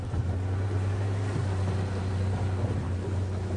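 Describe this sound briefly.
Boat's engine running as a steady low hum under wind noise on the microphone.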